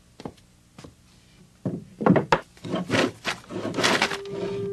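Hand plane shaving a wooden board on a workbench. A few light knocks come first, then from about two seconds in a run of loud rasping strokes of the plane over the wood.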